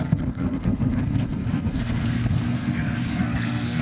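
Suzuki SJ 4x4's engine running as it crawls through the mud course, with a steady engine note showing through from about halfway. Heavy wind buffets the microphone throughout.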